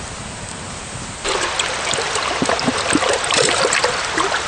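A shallow trickling stream, with water splashing and gurgling around a metal water bottle held in it to fill, starting suddenly about a second in after a faint steady hiss.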